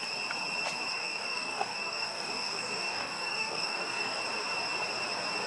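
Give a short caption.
Forest insects droning.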